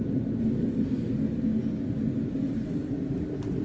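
Steady low mechanical hum with a rumble beneath it, unchanging throughout.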